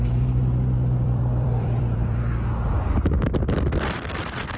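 Car interior driving noise: a steady low engine and road hum from the moving car, then, about three seconds in, gusty wind noise buffeting the microphone.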